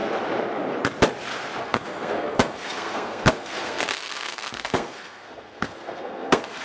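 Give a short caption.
Aerial fireworks display: a rapid, irregular series of sharp bangs from shells bursting, over a continuous hissing noise.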